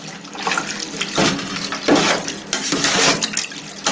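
Freshly salted cheese curds being stirred with a spatula in a stainless steel tray with a little whey: wet sloshing strokes, roughly one a second, as the curd begins to stick together.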